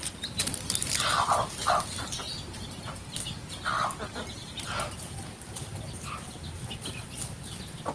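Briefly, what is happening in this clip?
Ayam kampung village chickens foraging: scattered short clucks from the rooster and hen, and the crackle and rustle of dry leaves as they scratch and peck.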